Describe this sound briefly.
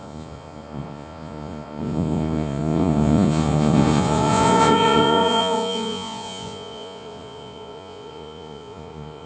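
Electric motor and propeller of a foam RC trainer plane throttling up for takeoff.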